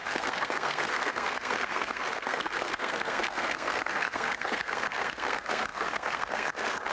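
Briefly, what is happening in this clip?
Audience applauding steadily, with single claps from close by standing out from the rest.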